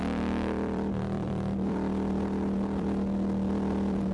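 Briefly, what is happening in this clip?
Triumph Speed Twin 1200's parallel-twin engine running under load while riding, its pitch rising and falling several times with the throttle.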